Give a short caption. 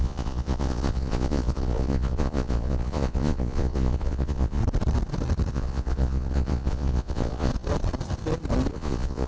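KTM Duke 390's single-cylinder engine running under way.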